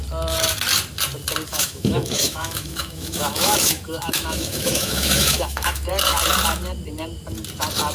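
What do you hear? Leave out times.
Metal frying spatula scraping and spreading wet cement mortar into the gap along a door frame, in a series of short scrapes, used in place of a mason's trowel. Indistinct voices are heard between some of the scrapes.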